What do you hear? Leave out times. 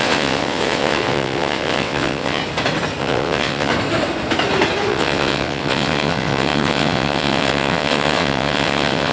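Freight wagons loaded with steel coils rolling past close by, a steady rumble with the wheels clicking over rail joints.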